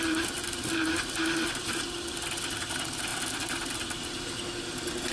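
Vertical milling machine running, faint and steady, as a 15/64-inch drill bit cuts a cross hole through a round workpiece, with a few short whining tones in the first two seconds.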